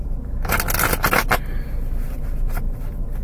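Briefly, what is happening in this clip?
A tarot deck being shuffled and handled by hand.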